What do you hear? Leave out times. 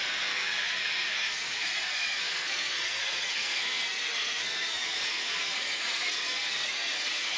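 Band sawmill blade cutting lengthwise through a dry teak log: a steady, hissing rasp of the blade in the wood at an even level.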